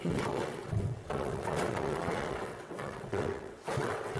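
Irregular heavy thuds of a boot and hands striking a plastered brick stove wall, with plaster and brick cracking and breaking away between blows.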